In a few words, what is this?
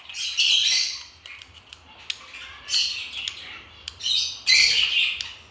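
budgie chick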